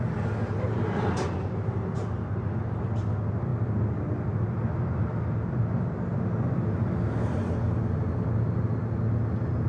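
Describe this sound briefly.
Steady drone of a vehicle's engine and tyre noise heard from inside the cabin while driving along a highway, with a few short clicks and knocks scattered through it.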